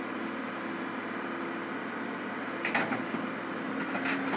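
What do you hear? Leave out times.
Tracked mini excavator's engine running steadily as it digs out and dumps earthbags, the drone shifting pitch now and then as the hydraulics work.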